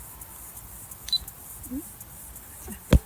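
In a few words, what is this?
rifle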